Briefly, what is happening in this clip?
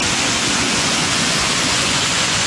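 Waterfall pouring down a rock face into a pool.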